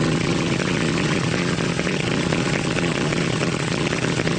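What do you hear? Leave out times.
Engine of a vintage Rosenbauer portable fire pump running steadily at a constant speed.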